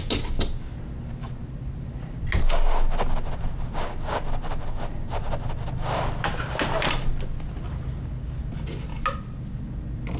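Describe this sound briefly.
Wooden rigid heddle loom being worked: scattered knocks and clacks as the heddle is shifted and beaten against the cloth.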